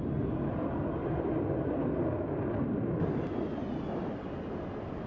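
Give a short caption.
MiG-29 fighter's twin jet engines during an aerobatic display: a loud, steady rushing noise.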